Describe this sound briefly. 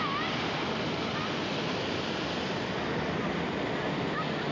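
Swollen, rain-fed river in flood: a loud, steady rush of turbulent floodwater churning through the channel.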